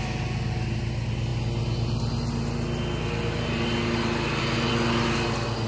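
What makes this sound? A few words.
lawn mower engine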